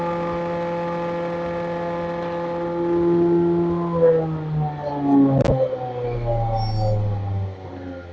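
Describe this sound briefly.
Belt-driven pulveriser (hammer-type grinding mill) and its electric motor starting up.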